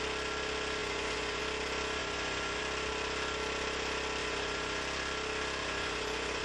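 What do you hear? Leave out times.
Portable generator's small gasoline engine running steadily at governed speed with no load on it, fuelled on gasoline alone.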